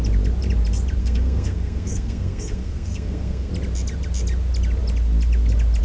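Hummingbirds at a feeder giving short, high chip and squeak notes, scattered and thickest a little past the middle, over a steady low rumble.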